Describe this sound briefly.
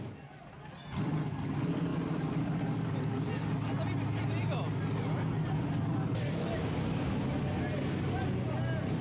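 Loud engines of modified cars running and revving.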